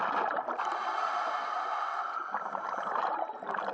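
Scuba diver breathing through a regulator underwater: a long, bubbly exhale with a rushing hiss, easing off near the end.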